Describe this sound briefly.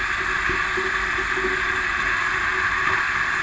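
Tempe bacem pieces in a wok of palm-sugar sauce, simmering with a steady sizzle.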